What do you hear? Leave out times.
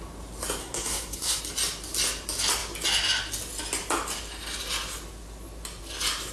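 Hot water poured from a gooseneck kettle into a stainless steel pour-over cone over a glass mug, with scattered light clinks of metal and glass.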